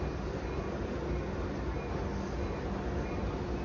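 Moving excursion passenger train heard from aboard: a steady, loud rumble of the cars rolling on the rails with a low drone underneath.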